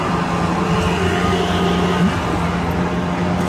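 Steady street ambience with a low, even engine hum.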